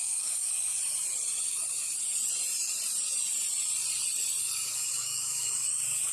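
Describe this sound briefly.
Pressure washer wand spraying a jet of water onto vinyl siding, rinsing off the cleaning solution: a steady high hiss over a steady low hum.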